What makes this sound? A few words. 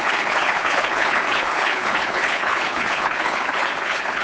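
applause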